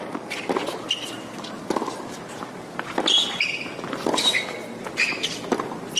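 Tennis rally on a hard court: sharp racquet strikes and ball bounces about once a second, with short high squeaks of the players' shoes on the court surface.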